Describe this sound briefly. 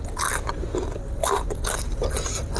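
Close-miked biting and chewing of crispy deep-fried chicken in chili sauce: many sharp crunches of the battered crust, mixed with chewing.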